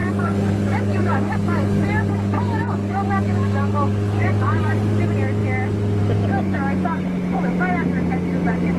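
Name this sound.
boat motor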